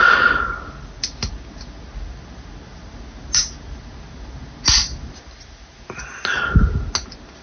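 Folding pocket knife being worked open and shut by hand: two sharp clicks of the blade snapping into place, about a second and a half apart, with faint handling and breathing noise.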